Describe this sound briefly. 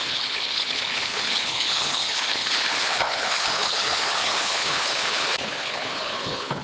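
Chicken breasts sizzling in hot oil in a frying pan as they are seared.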